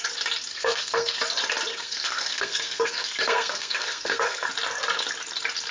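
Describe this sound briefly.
Whole spices and almonds frying in hot ghee over a high flame: a steady sizzle with irregular sharp crackles and pops.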